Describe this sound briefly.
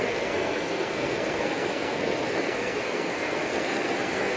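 Sea surf breaking and washing up a sandy beach: a steady rushing noise that swells and eases gently.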